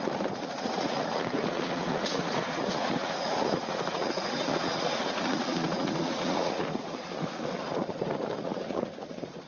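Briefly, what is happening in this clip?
Bell 206 JetRanger helicopter lifting off and flying away: turbine whine and rotor blade chop, loud and steady.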